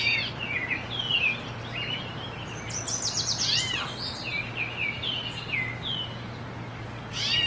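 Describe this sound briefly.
Several wild songbirds chirping and singing in a mixed chorus: short falling chirps, quick high trills and a few sharp rising-and-falling whistles, scattered throughout. A low steady hum runs underneath.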